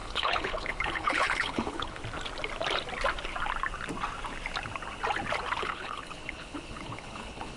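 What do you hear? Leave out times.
Canoe paddle strokes.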